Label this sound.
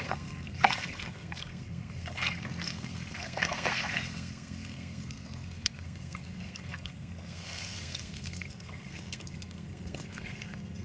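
splashing water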